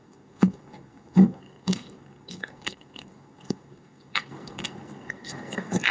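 Small plastic-and-metal clicks and taps with a soft fabric rustle as a covered-button shell, its folded fabric and its back are handled in a plastic setting cup. About five and a half seconds in comes the sharpest click, as the blue pusher presses the back into the shell.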